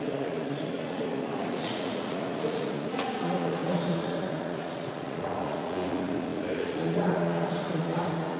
Hepworth Wakefield, Wakefield, West Yorkshire, UK - Hepworth reverberations 1
A blurry conversation in the extremely reverberant Hepworth Wakefield museum.
(zoom H4n)
6 February 2015